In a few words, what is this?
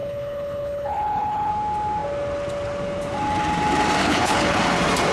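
level crossing, train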